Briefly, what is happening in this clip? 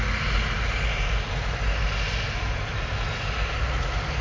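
Heavy diesel earthmoving machinery, dump trucks and Komatsu crawler bulldozers, running with a steady low rumble.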